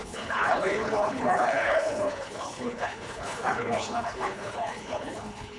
gelsenkirchen-horst, schlosstrasse - adria schänke